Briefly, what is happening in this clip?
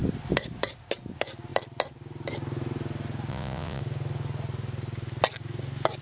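Chopped garlic and chilies sizzling in hot oil in a steel wok, with a metal spatula scraping and clicking against the wok as it stir-fries them.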